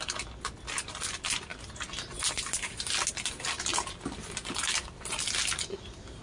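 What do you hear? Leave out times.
A Starburst chewy candy being chewed.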